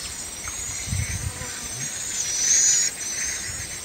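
Insects buzzing and whirring in a high, wavering whine that swells about two seconds in.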